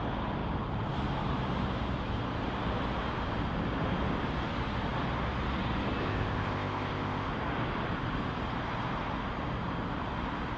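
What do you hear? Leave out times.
Steady hum and rumble of electric trains in a station yard, with a faint steady high whine.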